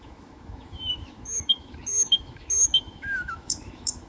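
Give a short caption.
Bird chirps in a repeating loop.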